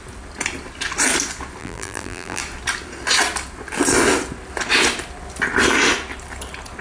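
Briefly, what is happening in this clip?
Close-miked eating sounds: a person sucking and gnawing meat off braised pork bones and chewing, in irregular wet bursts.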